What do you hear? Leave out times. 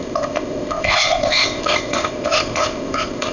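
A utensil scraping and tapping against a metal pot as thick acorn jelly batter is scraped out: irregular clicks and knocks, some with a short metallic ring, in bunches with pauses between.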